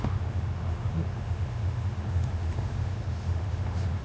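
A single computer mouse click just after the start, then a steady low background hum.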